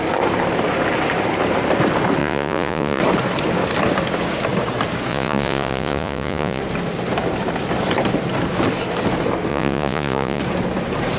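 Off-road vehicle crawling up a rocky trail: the engine runs steadily while the tyres grind over loose stones, with frequent short knocks and rattles as the vehicle jolts over the rocks.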